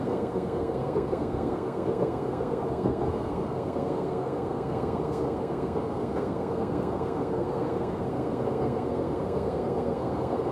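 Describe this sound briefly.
Interior of a Tsugaru Railway diesel railcar running at steady speed: a constant engine drone with a steady hum, under the rumble of wheels on the rails.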